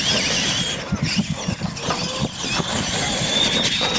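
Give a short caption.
Electric radio-controlled monster trucks racing, their motors and gears giving a high whine that rises and falls with the throttle over the rush of tyres on dirt, with a few brief knocks as the trucks hit ramps and land.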